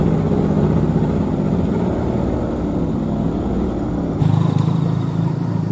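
Loaded palm-fruit truck's engine running as it drives off along a dirt road. About two-thirds through, the sound switches abruptly to a motorcycle engine running steadily close by.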